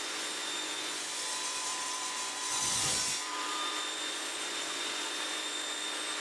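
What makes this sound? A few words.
table saw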